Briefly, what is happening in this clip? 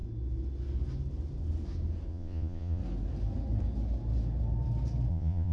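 Tatra tram pulling away from a stop and gathering speed: low rumble of the wheels and running gear.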